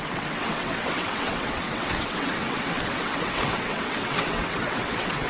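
A steady rushing noise with a few faint clicks.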